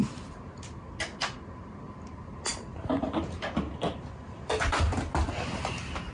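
A dog chewing a plastic drink bottle, the plastic crackling and cracking in its jaws in an irregular series of sharp snaps, coming thicker and louder in the second half.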